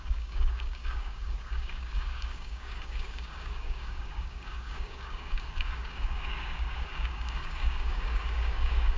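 Mountain bike being ridden on a trail, with a steady low wind rumble on the microphone. A high-pitched beep sounds twice, each about a second long and about five seconds apart.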